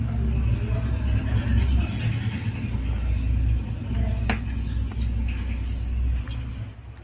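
Steady low rumble that dies away about six and a half seconds in, with a couple of sharp clicks of a knife touching a plate as a soft cake is cut.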